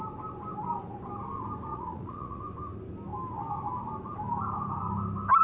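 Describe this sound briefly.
Zebra dove (perkutut) calling.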